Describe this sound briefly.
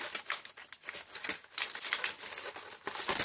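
Cardboard toiletry advent calendar and the plastic wrapping of a small item being handled: irregular crinkling and clicking.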